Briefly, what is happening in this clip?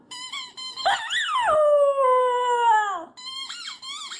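Small white dog howling with a green dumbbell-shaped rubber squeaky toy in its mouth, the toy squealing along. The sound comes as a series of long, wavering notes that swoop up and down in pitch.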